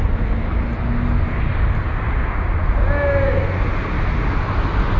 Schwanthalerstraße, Munich 德國 - walking in the Street
Walking the streets late at night, Traffic Sound